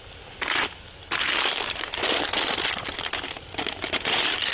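Plastic packet of dried pasta crinkling as it is handled and opened: a brief crackle just under half a second in, then continuous crinkling from about a second and a half on.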